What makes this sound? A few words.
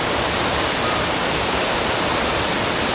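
stream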